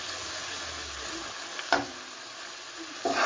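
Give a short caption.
Salmon in tomato stew sizzling in an aluminium pot while a metal spoon stirs it, with a few short scrapes or knocks of the spoon against the pot.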